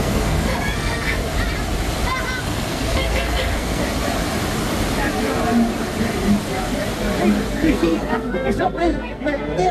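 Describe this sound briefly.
Theme-park ride flash-flood effect: a heavy, steady rush of water pouring and splashing against an open-sided tram.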